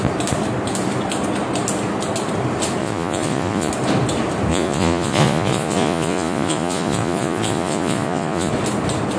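Speed jump rope whipping round and ticking lightly against the floor on each turn, a rapid, even run of ticks.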